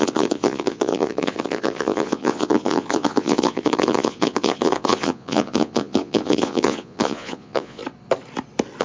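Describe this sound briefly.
Fingernails scratching and tapping fast on a windowsill, close to the microphone.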